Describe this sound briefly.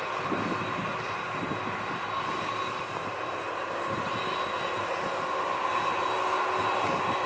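Boeing 767 twin jet engines running steadily at low thrust, a continuous roar with a high steady whine, as the airliner sits lined up on the runway.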